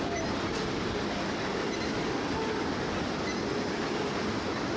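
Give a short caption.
Freight train of tank cars rolling across a bridge: a steady rumble of wheels with clickety-clack over the rail joints.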